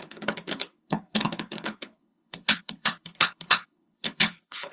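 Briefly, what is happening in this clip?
Small neodymium magnet balls clicking together as strands and rows of them are pressed onto a block of balls: quick flurries of sharp clicks, broken by short pauses and stretches of rattling as the balls settle.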